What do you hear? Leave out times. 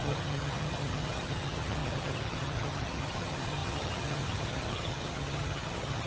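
Steady outdoor background noise with a low rumble, and a few bird calls over it.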